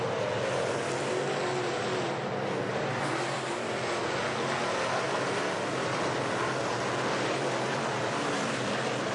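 A field of GM crate late model dirt cars racing around a clay oval, their small-block V8 engines running together in a steady, loud drone.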